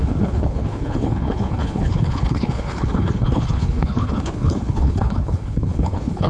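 Experimental live sound-art improvisation: a dense low rumbling texture with scattered irregular knocks and clicks, with no steady beat or tune.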